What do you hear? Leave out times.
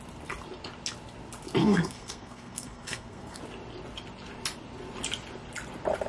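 Steamed blue crab shells being cracked and picked apart by hand, with scattered small snaps and clicks mixed with chewing.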